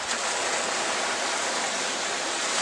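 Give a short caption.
Small waves washing onto a sandy beach, the wash swelling and easing, with wind buffeting the microphone.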